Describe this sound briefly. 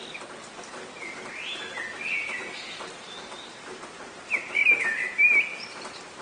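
Small birds chirping in short clusters of quick calls that come and go several times over a faint steady outdoor hiss.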